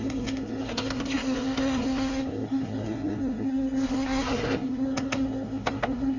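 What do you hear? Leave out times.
A steady humming tone, like a small machine running.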